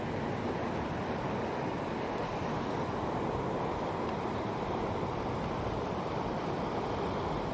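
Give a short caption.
River Suir in flood, fast water rushing over rapids in a steady loud rush.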